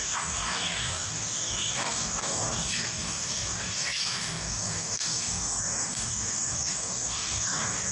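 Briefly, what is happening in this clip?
Insects droning steadily and high.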